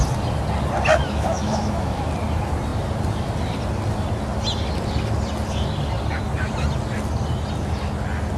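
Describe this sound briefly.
Outdoor field-recording ambience: scattered short bird calls, some of them duck-like, over a steady low hum and rumble.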